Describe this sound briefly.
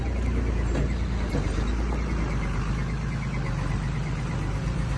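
Heavy diesel earthmoving machinery running loud and steady under load, a deep engine rumble with a few short metallic clanks.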